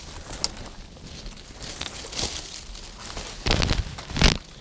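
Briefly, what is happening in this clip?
Rustling and crackling of shrub branches and dry leaves.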